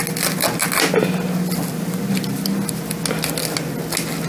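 Plastic chile seeder scraping and cracking through the seeds and ribs inside a fresh jalapeño: quick crackly scrapes, busiest in the first second or so, then sparser.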